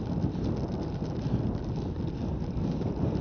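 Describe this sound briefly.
Steady wind rush and tyre-on-road noise from a road bike travelling at about 30 km/h, picked up by a handlebar-mounted action camera's microphone.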